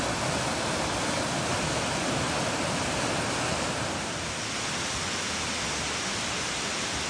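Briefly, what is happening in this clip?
Shiraito Falls' many thin cascades pouring down a cliff face into a pool: a steady, even rush of falling water.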